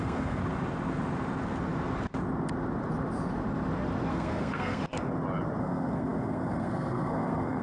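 Emergency vehicles driving by, a steady engine and road noise with a low drone. The sound drops out briefly twice.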